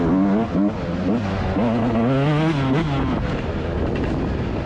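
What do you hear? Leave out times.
Yamaha YZ125 single-cylinder two-stroke motocross engine ridden hard, its pitch rising and falling again and again as the throttle is worked through the turns.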